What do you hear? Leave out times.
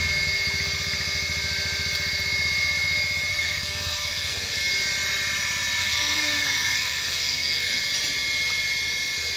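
Small electric water pump running, a steady motor hum with a high, even whine.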